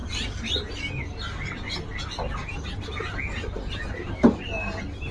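Many small caged birds chirping and twittering in short, overlapping calls, with a single knock near the end.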